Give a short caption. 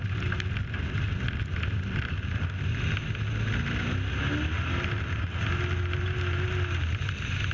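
Dirt-track race truck engine at racing speed, heard from an onboard camera, its pitch rising several times as it accelerates out of the turns, over a steady rushing noise.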